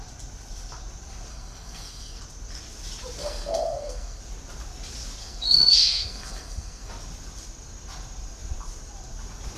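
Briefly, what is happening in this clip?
Caged spotted dove cooing softly, two short low calls far apart, over a steady high hiss. A single sharp, high chirp.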